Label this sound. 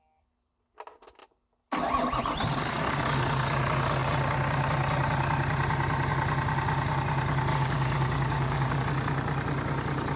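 diesel engine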